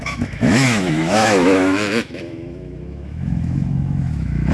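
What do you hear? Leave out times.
Several enduro dirt bikes ride past one after another, their engines revving up and down as the riders work the throttle coming down the hill.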